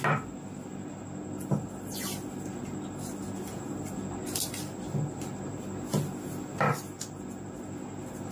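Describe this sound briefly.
Insulation tape being wrapped by hand around a PVC pipe joint: scattered sharp clicks and knocks of handled plastic pipe.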